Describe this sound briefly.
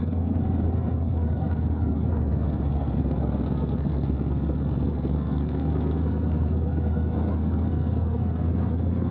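Vintage modified race car's engine running steadily at low revs, heard from inside the car's open cockpit.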